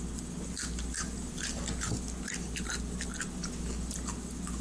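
A person chewing a mouthful of California roll sushi, heard as irregular short clicks over a steady low hum.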